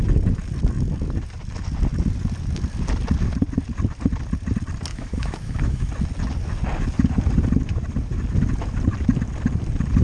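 Mountain bike descending a rough dirt singletrack, heard from the rider's helmet camera: wind buffeting the microphone and tyre rumble, with many small clicks and rattles as the bike runs over the bumpy trail.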